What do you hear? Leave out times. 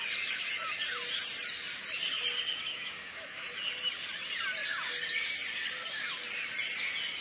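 Many small birds chirping continuously in the background.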